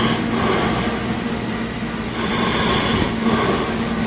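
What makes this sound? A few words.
breathing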